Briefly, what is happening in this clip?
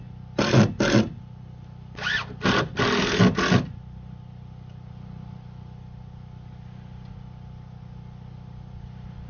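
A hammer tapping on a wooden deck rail.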